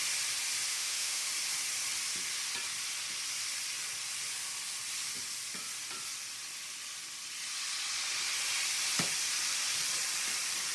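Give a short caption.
Mushrooms sizzling in a hot cast iron skillet as wine is poured in to deglaze, while a wooden spatula stirs and scrapes the pan bottom. The sizzle eases a little.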